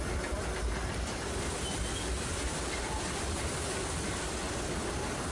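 Disneyland Railroad passenger car rolling along the track: a steady, low rumble of wheels on rails, with a thin wheel squeal that fades out right at the start.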